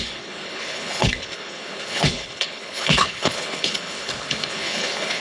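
Gerber axe chopping into a log: four hard strikes about a second apart, followed by a few lighter knocks of wood.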